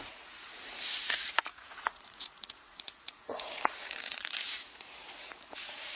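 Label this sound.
pipe handling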